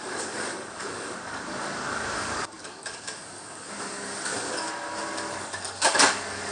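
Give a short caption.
Garment workshop machinery: industrial sewing machines running in short bursts under a steady clatter.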